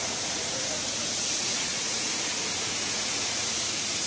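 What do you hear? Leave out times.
Steady hiss of workshop noise.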